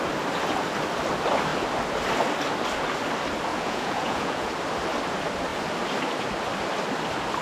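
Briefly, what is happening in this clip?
Steady rush of a mountain creek's water running over rocks.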